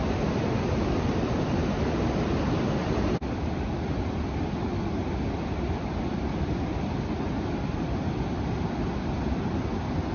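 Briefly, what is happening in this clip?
Whitewater rapids of the Menominee River rushing over rock ledges, a steady loud wash of water noise.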